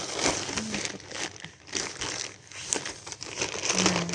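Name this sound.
plastic bag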